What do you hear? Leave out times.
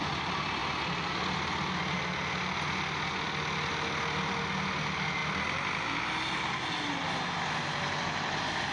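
Diesel tractor engines running hard under load as a Massey Ferguson 375 pushes a tractor and its loaded trolley that are stuck in wet ground.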